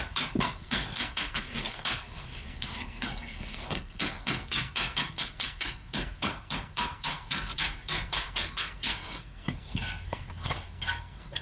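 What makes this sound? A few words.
sand mould tapping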